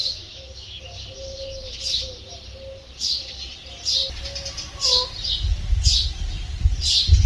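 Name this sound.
bird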